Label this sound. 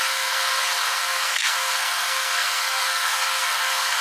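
bar clamp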